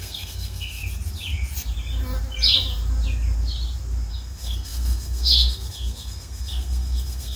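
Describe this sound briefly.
Fine 0000 steel wool rubbed over a wooden knife handle in short, faint strokes, working to lighten stains in the wood.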